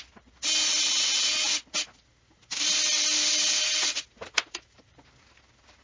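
Cordless drill running in short bursts of about a second each at a steady pitch, drilling pilot holes for pan-head screws. A few light clicks follow about four and a half seconds in.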